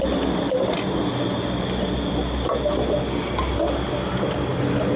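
Scattered small clicks and taps of hands handling hoses and wiring in a car's engine bay, the sharpest about two and a half seconds in, over a faint steady high tone.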